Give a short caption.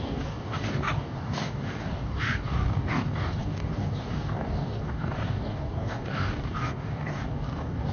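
Micro bully dogs making short, scattered dog noises as they wrestle in play.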